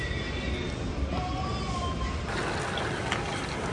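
Indoor station ambience: a steady low rumble with faint distant voices. About halfway through it changes to busier outdoor street noise with crowd chatter.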